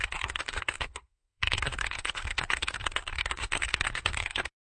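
Rapid computer-keyboard typing: a quick run of keystroke clicks, a short break about a second in, then a longer run that stops shortly before the end.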